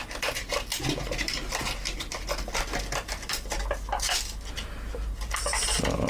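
Plastic blister pack with a cardboard backing being worked open by hand to free a wobbler, a run of small irregular clicks and crinkles, with a short louder scrape near the end.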